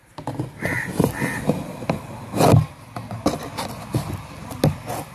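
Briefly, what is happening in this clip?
Whiteboard being wiped with a cloth duster and handled: scattered knocks and rubbing.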